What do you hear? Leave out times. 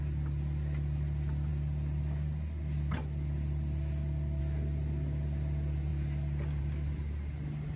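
Kubota U48 mini excavator's diesel engine running steadily while the boom, arm and bucket are worked, with a couple of brief dips in the engine note.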